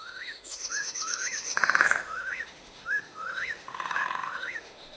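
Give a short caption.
Recorded jungle ambience.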